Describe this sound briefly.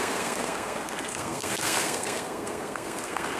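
Outdoor wind and river water washing against the shore, a steady noisy rush, with a few faint light clicks of stones underfoot or underhand.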